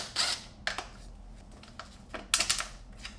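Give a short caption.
Cordless drill-driver running in short bursts.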